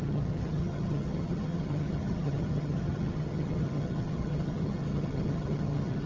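Pushback tug's engine idling steadily, heard from inside the tug's cab with the aircraft's nose gear held in its cradle; the sound is low-pitched and unchanging.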